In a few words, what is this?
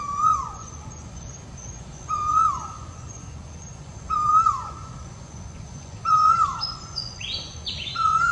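bird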